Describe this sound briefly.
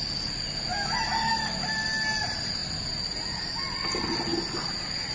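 Chickens: a rooster crowing and hens clucking, faint, over a steady high-pitched drone.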